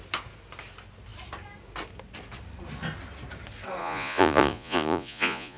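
Dishes and metal utensils clattering, with scattered knocks and clicks at first and a louder, busier clatter from about three and a half seconds in.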